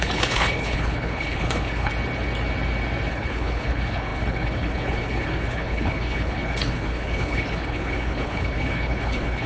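A potato chip bag crinkles for about a second, then a steady low hum of room noise with a couple of faint clicks as chips are eaten.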